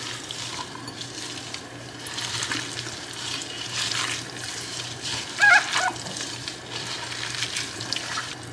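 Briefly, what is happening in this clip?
Food frying in a hot pan, the sizzle swelling and fading in bursts.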